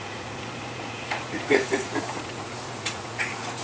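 Mostly near silence, with a few faint clicks and taps from the plastic toys on a baby's activity jumper, starting about a second in, and a brief soft vocal sound near the middle.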